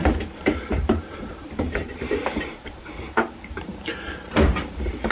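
Rubber door gasket of a front-load washing machine being pressed and tucked back into the plastic lip around the drum by hand: scattered clicks and knocks with rubbing in between.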